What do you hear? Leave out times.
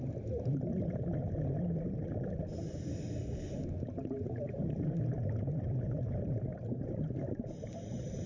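Scuba breathing heard underwater.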